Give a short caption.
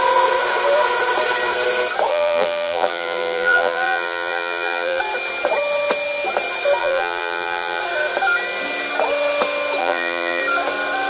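CNC-converted Precision Matthews PM-25MV mini mill cutting a wooden block with a small end mill. The spindle and cutter make a steady high whine.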